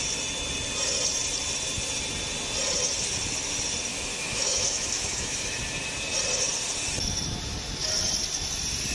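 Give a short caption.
Automatic screw head slotting machine (SRD5) running as it cuts slots in M2x4mm countersunk screw heads.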